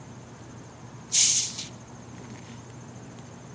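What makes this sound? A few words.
soda bottle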